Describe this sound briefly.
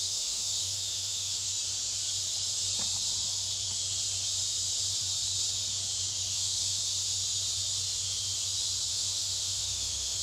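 Steady, high-pitched insect chorus, an unbroken drone, with a low steady hum beneath it.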